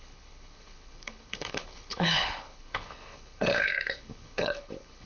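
A woman burping three times after chugging water. The middle burp is the loudest, and the sound cuts off abruptly near the end.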